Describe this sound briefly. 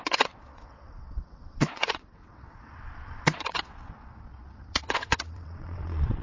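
Gunshots at a shooting range.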